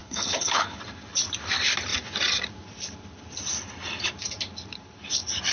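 Silicone self-bonding tape being stretched and wrapped tightly around a copper pipe by hand: faint, irregular rustling and rubbing.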